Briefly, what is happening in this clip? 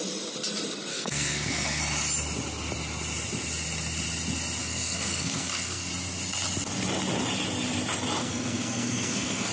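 Oxy-fuel cutting torch hissing steadily as it cuts steel, with sparks spitting off the metal.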